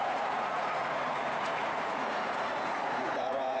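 Large crowd's steady, dense din of many overlapping voices, loud and unbroken, with no single voice standing out.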